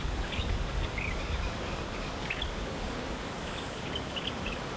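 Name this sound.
songbird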